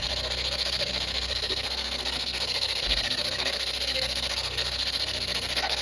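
P-SB11 spirit box sweeping through radio stations, giving a continuous loud hiss of choppy static over a low steady hum.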